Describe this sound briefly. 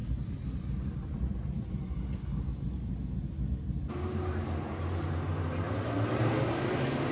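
A low, steady rumble.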